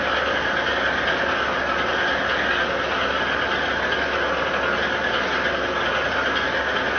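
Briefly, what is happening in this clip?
Grain ship loader running steadily as its spout feeds grain into a barge: a constant machinery hum under an even rushing noise.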